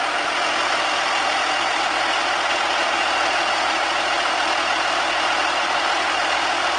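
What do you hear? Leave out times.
Massey Ferguson 6280 tractor's engine running steadily while its hydraulics tip a loaded trailer.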